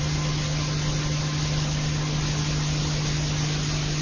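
Steady hiss with a continuous low electrical hum and no programme sound: the noise floor of an analogue VHS recording of a TV broadcast.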